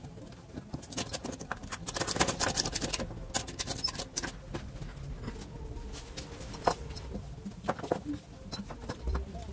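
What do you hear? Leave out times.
Ratchet strap being fed around and tightened on a glued-up table top: nylon webbing rattling and sliding, with several bursts of quick ratchet clicks.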